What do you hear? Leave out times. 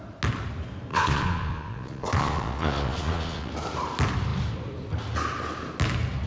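Basketball bouncing on a sports hall floor: about seven sharp thuds at uneven gaps, each echoing in the large hall.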